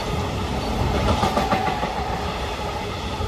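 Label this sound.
freight train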